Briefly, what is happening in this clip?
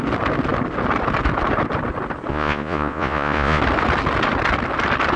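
Wind rushing over the microphone of a rider on an electric scooter moving at road speed.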